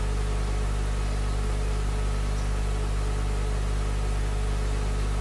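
Steady low hum with an even hiss and a faint held tone above it, unchanging throughout: the hall's room tone picked up through the microphone and sound system.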